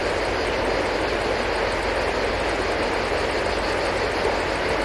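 Steady, even rushing of flowing river water, with no separate knocks or splashes.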